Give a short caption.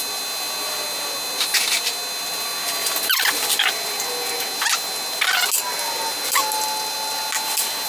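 Socket ratchet clicking in short quick runs as the cylinder head bolts are worked loose, with a few sharp metal taps among the runs.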